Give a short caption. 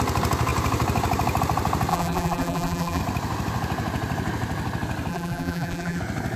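Two-wheel power tiller's engine running steadily under load as it works a flooded rice paddy after repair.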